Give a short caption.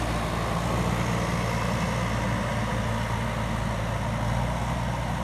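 JCB backhoe loader's diesel engine running under load as the machine drives over soil and works its front loader bucket.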